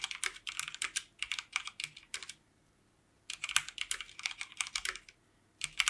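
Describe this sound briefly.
Typing on an EVGA Z15 mechanical keyboard fitted with Kailh Speed Silver linear switches.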